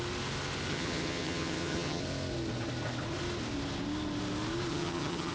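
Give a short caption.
Dirt-track stock car's engine at racing speed, heard from inside the cockpit.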